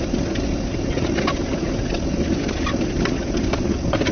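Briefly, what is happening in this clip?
Butter melting in a wok on a gas stove: a steady low rush of flame and frying with a few small pops.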